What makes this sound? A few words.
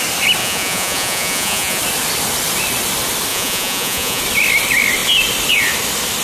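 waterfall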